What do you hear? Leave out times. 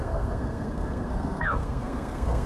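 Steady low rumbling noise of wind buffeting the microphone as it moves outdoors.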